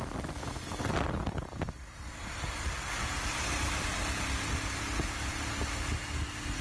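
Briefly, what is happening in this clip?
Motorcycle engine running at road speed with wind buffeting the microphone.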